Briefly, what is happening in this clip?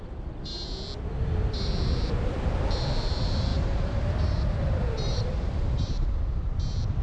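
Paragliding variometer beeping.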